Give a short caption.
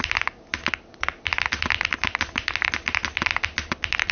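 Rapid typing on a QwertyKeys QK100 gasket-mount mechanical keyboard with lubed, filmed Punkshoo x Gateron Root Beer Float switches on a POM plate.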